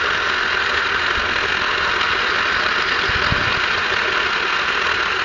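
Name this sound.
milling machine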